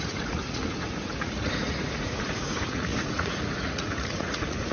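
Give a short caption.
Steady sizzling of a wok of chopped vegetables cooking over an open wood fire, with a few faint scattered crackles.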